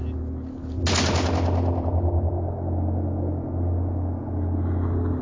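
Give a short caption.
Film action-scene sound mix.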